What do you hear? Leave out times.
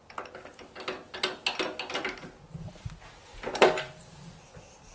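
A wood lathe running while a turning tool cuts the small nub at the foot of an elm bowl, with the cut swelling briefly.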